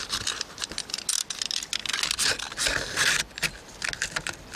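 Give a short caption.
A utility knife cutting and scraping through old silicone sealant around a boat's deck hatch frame, a dense run of sharp clicks and scrapes from the blade and tools on the frame.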